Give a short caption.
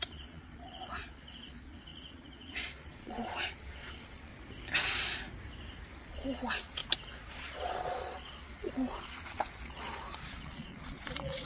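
Feet splashing and sloshing through shallow muddy water.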